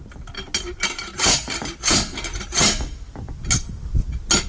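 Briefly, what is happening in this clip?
Long steel tyre lever bar clanking and scraping against an alloy wheel rim as a car tyre bead is levered over the rim by hand. It gives repeated sharp metallic clinks and knocks in bursts, with short pauses between them.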